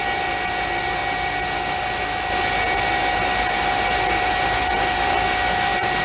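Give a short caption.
Steady helicopter engine and rotor noise with a constant high turbine whine.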